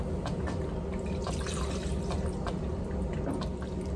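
Wine poured from a plastic measuring cup into a pot of thick gumbo and stirred in with a wooden spoon: liquid splashing and small wet clicks over a steady low hum.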